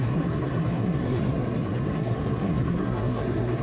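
Tractor engine idling steadily, heard from inside the cab.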